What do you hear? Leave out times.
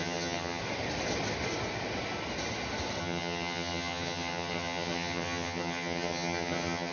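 A KRL commuter electric multiple unit running through the station at speed: a steady rush of wheels on rails as the cars go by, with wheel clatter over the rail joints.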